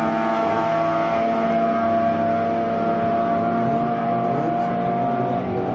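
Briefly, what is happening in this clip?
Rotary-engined Mazda R100 drag car launching and accelerating down the strip. The engine note climbs.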